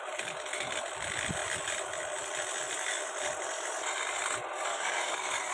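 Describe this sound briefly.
A scrap sickle blade used as a turning tool cutting into a log spinning on a homemade belt-driven wood lathe: a steady, loud, rough scraping hiss of the wood being cut, with the lathe running underneath.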